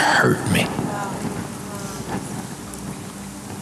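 A man's voice, breathy and close to a whisper, trails off in the first second. Near-quiet room tone with a faint steady hum follows.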